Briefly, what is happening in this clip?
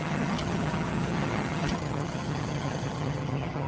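Steady motor rumble under a loud, even hiss.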